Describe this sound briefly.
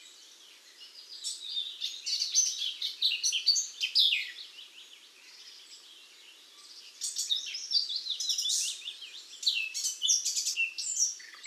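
Many small songbirds chirping and singing together in a dense chorus of quick, high chirps and trills.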